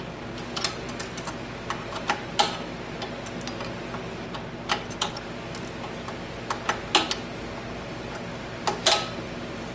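Irregular sharp metallic clicks and clinks of a wrench and hand tools on the carburetor mounting nuts and linkage of a small snowblower engine, a few ringing briefly. A steady low shop hum runs underneath.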